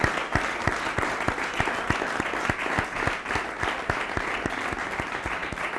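Studio audience applauding, with strong claps falling into a steady beat of about three a second.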